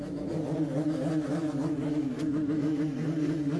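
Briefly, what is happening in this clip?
An engine held at high, steady revs, its pitch wavering slightly as the throttle is held open.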